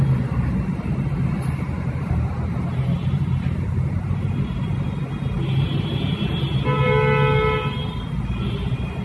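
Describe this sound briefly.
Steady low rumble of traffic.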